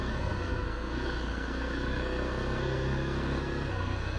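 Honda CRF250L's single-cylinder four-stroke engine running under way on a dirt trail, with the engine note shifting slightly about half a second in and again near four seconds.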